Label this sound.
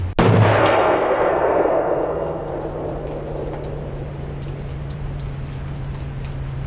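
rifle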